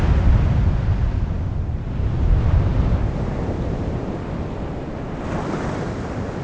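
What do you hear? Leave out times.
Ocean surf breaking on a beach, with wind.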